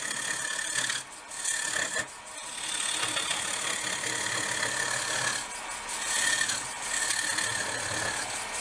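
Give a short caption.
Lathe-turning cut into a spinning blank of hard, still-wet ash with a cutter made from a drill bit.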